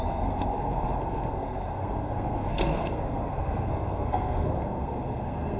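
Steady low rumble, with a sharp click near the end.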